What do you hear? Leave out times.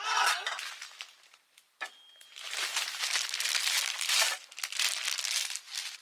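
A brief high-pitched squeal with clicks.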